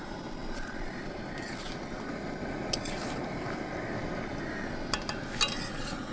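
Steel spatula stirring and scraping pieces of chicken in spiced masala around a metal kadai, the food sizzling as it fries. A few sharp clinks of the spatula against the pan stand out, about halfway through and again near the end.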